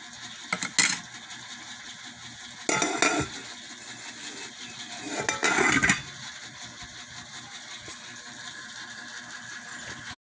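Chopped onion and garlic sizzling in oil in a rice cooker's inner pot. A sharp clink comes about a second in, then the glass lid clatters against the pot twice. The sizzle is louder after a brief dropout near the end.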